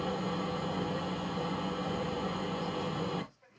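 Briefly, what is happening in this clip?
Mystery MMD-7150 car head unit's FM radio playing through its speaker: a steady hiss with a faint hum and no clear programme.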